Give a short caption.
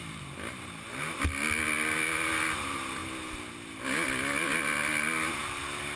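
Yamaha YZ250F four-stroke single-cylinder motocross bike's engine, heard from the rider's helmet, revving hard and dropping back over and over as it accelerates, shifts and slows round the track. Sharp knocks stand out here and there.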